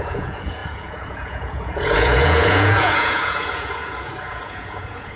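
Mobile crane's diesel engine running, then revving up about two seconds in with a sudden loud rush of hiss. As the revs die away, a high whistle slowly falls in pitch.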